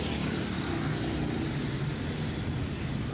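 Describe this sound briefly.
Busy road traffic: motorcycle and scooter engines running and passing close by over a steady hum of other vehicles.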